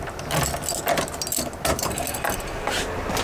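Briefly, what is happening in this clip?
Car keys on a carabiner keyring jangling and clicking in the ignition as the key is turned to the on position without starting the engine.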